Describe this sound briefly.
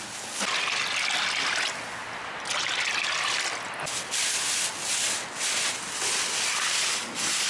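Fresh cooking oil pouring from a square tin into a deep fryer with a trickling, splashing flow that comes in uneven surges.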